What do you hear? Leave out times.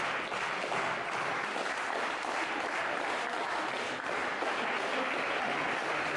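An audience applauding with steady, dense clapping.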